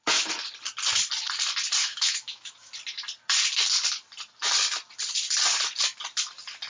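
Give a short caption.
Small cardboard trading-card box being pried open by hand and its contents pulled out: irregular cardboard and paper rustling, crackling and scraping.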